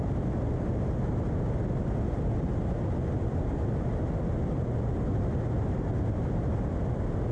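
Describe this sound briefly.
Piper Arrow light single-engine airplane's piston engine and propeller running steadily: a loud, unbroken low drone with no change in pitch or level.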